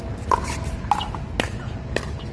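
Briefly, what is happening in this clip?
Pickleball paddles hitting a plastic pickleball back and forth in a rally: about six sharp, hollow pops at uneven intervals, over a steady low background rumble.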